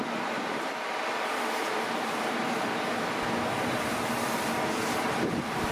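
Steady hum of a Hurtigruten coastal ship's engines and machinery under way, with wind rushing across the microphone.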